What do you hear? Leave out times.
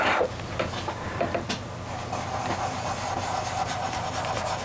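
Fingers rubbing soft pastel into pastel paper, a steady soft scrubbing as the colour is blended.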